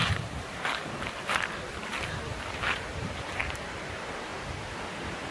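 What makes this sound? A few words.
footsteps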